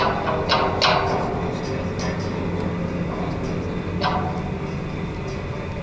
amazing amalgam of sounds from a pedestrian suspension bridge on Princes Island Calgary Canada
21 April 2010, ~21:00